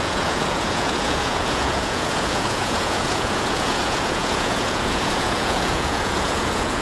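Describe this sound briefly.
Fountain water jets splashing into a shallow basin: a steady rush of water.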